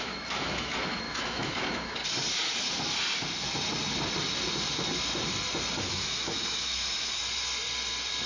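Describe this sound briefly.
US Army 2-8-0 steam locomotive standing on a turning turntable: a steady mechanical drone with a thin high whine.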